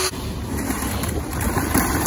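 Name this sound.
chainsaw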